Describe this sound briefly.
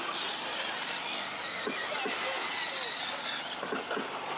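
Radio-controlled short course trucks racing on a dirt track: a whine from their motors that rises and falls.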